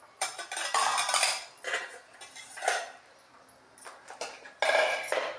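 Stainless steel pots, containers and utensils clattering and clinking as they are shifted about on a kitchen counter, in a string of short clanks about a second apart, the longest and loudest near the end.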